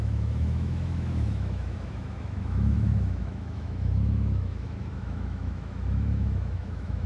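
Car engine and low rumble heard from inside the cabin as the car is manoeuvred, with a long push of throttle at first, then three shorter surges.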